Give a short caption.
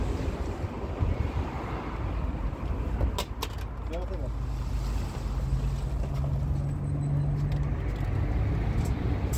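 A large sheet of clear plastic sheeting rustling and flapping in the wind as it is unrolled from its roll, with wind buffeting the microphone.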